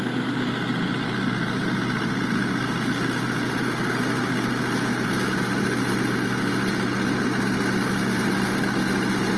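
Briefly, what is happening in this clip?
Tractor engine running steadily under load, driving a straw chopper that is chopping stubble and blowing it into a trolley.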